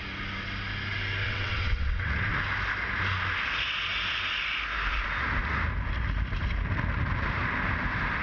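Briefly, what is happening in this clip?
Aircraft engine droning at the open jump door.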